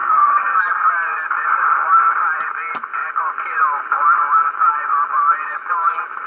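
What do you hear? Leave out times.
A distant station's voice coming through a Yaesu FT-840 HF transceiver, thin and narrow, over a steady hiss of static. It is the other station answering the request to repeat its call sign.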